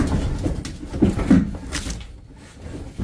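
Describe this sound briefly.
Scrap metal being handled and loaded.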